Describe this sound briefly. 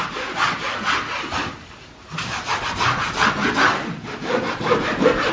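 A wall being scrubbed by hand, quick back-and-forth rubbing strokes.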